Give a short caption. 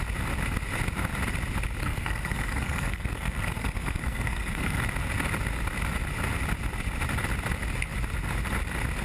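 Helicopter in flight, heard from inside the cabin: a steady rotor and engine drone with a low rumble and a constant high whine, unchanging throughout.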